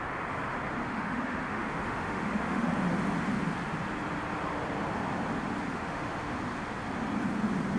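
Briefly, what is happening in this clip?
Distant jet engines of an Airbus A320-family airliner lining up and rolling down the runway for takeoff: a steady rumble.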